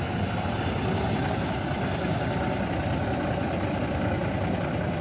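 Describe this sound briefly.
The 2006 Volvo VNL semi tractor's Cummins ISX 14.9-litre inline-six turbo diesel runs steadily as the truck drives and turns.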